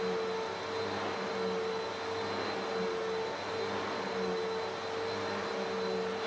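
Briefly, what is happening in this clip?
2000s upright vacuum cleaner running steadily at full speed.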